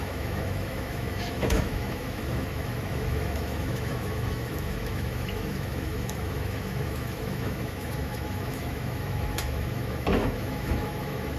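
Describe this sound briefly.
Spaghetti, tuna and onion simmering in a frying pan over a steady low rumble.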